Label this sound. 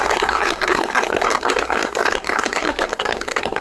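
audience applause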